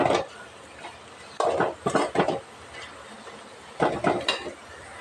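Slotted metal spoon scraping around an aluminium kadai, stirring cooked greens and grated coconut, in three short bouts of strokes.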